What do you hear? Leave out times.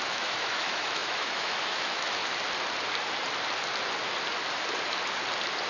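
Steady summer rain falling on wet pavement and puddles: an even hiss sprinkled with the small ticks of individual drops.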